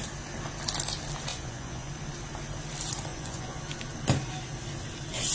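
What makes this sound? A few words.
simmering soup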